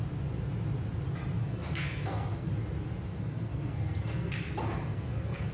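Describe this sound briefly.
Pool hall room noise: a steady low hum.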